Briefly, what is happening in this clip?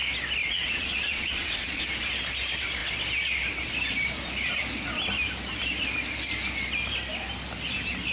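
A flock of wild turkeys calling, many calls overlapping one another.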